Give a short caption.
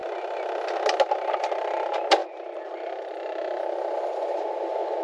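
Handling noises: repeated clicks, knocks and rattles of a cup, its lid and other things being picked up and set down, over a steady muffled hum.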